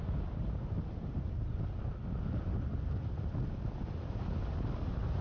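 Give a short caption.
Wind rushing over the microphone of a camera on a moving car, with steady low road and tyre rumble.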